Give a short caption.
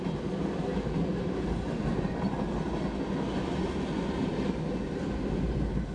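Freight cars of a long manifest train, tank cars and covered hoppers, rolling past with a heavy rumble of wheels on rail.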